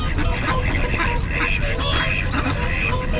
whooper swan soundscape ... dpa 4060s clipped to a bag to zoom f6 ... folly pond ... bird calls from ... teal ... shoveler ... mallard ... oystercatcher ... mute swan ... barnacle geese ... wigeon ... lapwing ... redwing ... dunlin ... curlew ... jackdaw ... wren ... dunnock ... lapwing ... some background noise ... love the occasional whistle from wings as birds fly in ... possibly teal ... bits of reverb from the whoopers call are fascinating ... time edited unattended extended recording ...